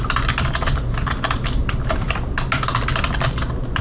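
Computer keyboard being typed on: a faint, irregular run of key clicks as a password is entered, thinning out near the end.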